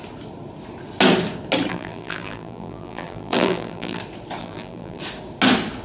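A partly filled plastic water bottle being flipped and landing on a cloth-covered table: three thuds about two seconds apart, with smaller knocks after the first two as the bottle tips over. A louder, longer sound starts just before the end.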